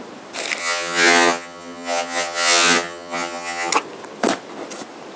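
Paper rustling and crinkling as a folded printed sheet and a card are handled, in two longer rustles with a few sharp taps; the sharpest tap comes about four seconds in.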